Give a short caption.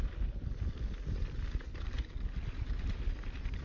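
Wind buffeting the action camera's microphone at speed as a mountain bike descends a dirt trail, with a constant rough rumble of tyres and bike over the ground and irregular louder surges.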